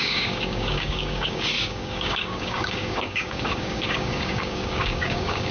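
Close-miked chewing and wet mouth sounds of people eating roast chicken and noodles, a steady run of small irregular clicks and smacks, with hands pulling apart the chicken.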